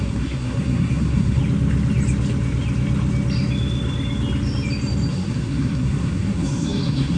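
Water from a hand-pump fountain spout splashing steadily into a rock-edged pool, over a low steady hum. Small birds chirp and call on and off above it, with a short whistled note about three and a half seconds in.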